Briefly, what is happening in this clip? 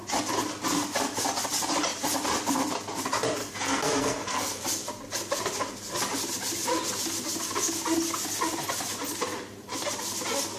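Kitchen tap running into a stainless-steel sink while a clear plastic protein-skimmer tube is rinsed under the stream and scrubbed with a scouring pad, water splashing through the tube.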